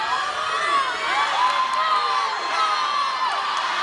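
Crowd of spectators cheering and yelling for swimmers during a race, many high voices overlapping; it gets louder right at the start and stays loud.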